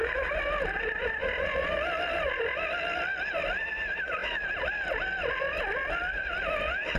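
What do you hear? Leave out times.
Electric motor and gear whine of an RC rock crawler, rising and falling in pitch as it climbs over rocks.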